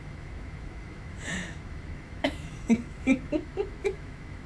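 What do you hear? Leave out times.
A woman laughing softly.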